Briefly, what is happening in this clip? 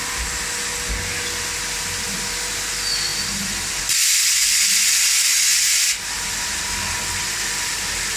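1995 PORTA TRO-08-N10 rotary transfer machine running under power.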